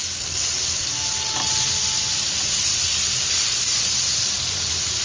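Butter melting and sizzling in a hot nonstick frying pan, stirred with a silicone spatula: a steady frying hiss.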